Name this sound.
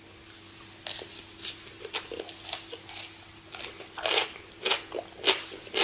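chewing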